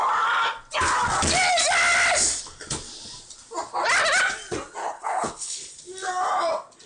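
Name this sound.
voice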